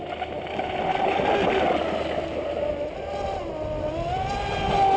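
Brushless electric RC speedboat running at speed on the water: a high motor whine that dips in pitch about three seconds in, then rises and grows louder as the boat sweeps in close.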